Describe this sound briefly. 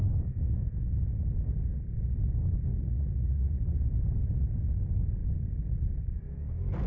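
Honda CRF250L single-cylinder engine and road noise at low speed.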